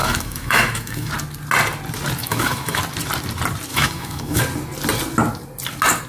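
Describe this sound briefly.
Hand mixing thick besan batter in a stainless steel bowl: wet squelching and scraping with scattered light knocks of the bowl.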